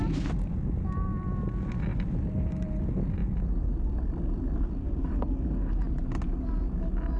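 Wind buffeting a bicycle-mounted action camera's microphone over the rumble of bike tyres rolling on rough asphalt, a steady, loud low rumble. A few brief high-pitched tones and light clicks break through it.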